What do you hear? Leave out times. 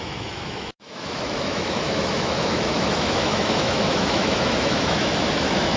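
Water rushing and churning over a low concrete weir, a steady noise.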